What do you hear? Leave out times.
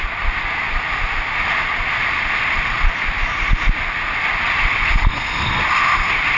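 Wind rushing over the microphone of a camera on a moving bicycle, growing steadily louder as the bike gathers speed.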